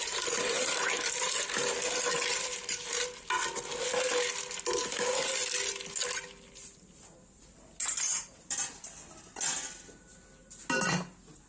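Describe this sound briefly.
Spoon stirring and scraping in a metal cooking pot: a quiet start.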